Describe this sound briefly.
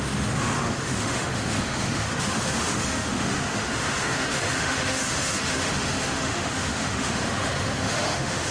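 Double-stack intermodal container train passing, with its freight cars' steel wheels running steadily on the rails.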